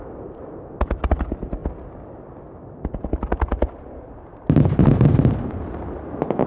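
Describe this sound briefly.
Fireworks going off.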